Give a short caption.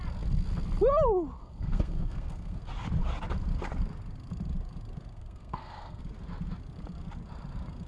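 Yeti SB6 mountain bike riding down a dirt singletrack: wind buffeting the camera microphone with a heavy low rumble, tyres on dirt, and the chain and frame rattling and knocking over bumps.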